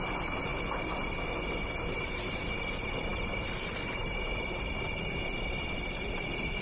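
A night-time chorus of crickets and other insects trilling steadily at several high pitches at once.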